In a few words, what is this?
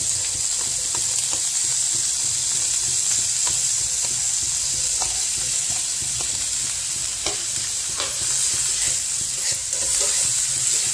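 frying food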